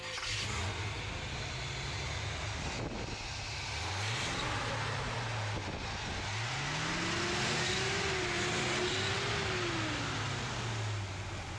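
Carbureted crate 350 V8 idling, blipped briefly, then revved up about halfway through, held at higher revs for a couple of seconds and let fall back to idle near the end.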